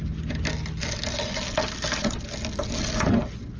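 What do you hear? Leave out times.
Copper motor windings being gripped with pliers and torn out of a steel stator clamped in a vise.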